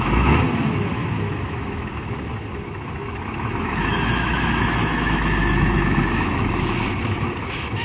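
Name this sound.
truck engine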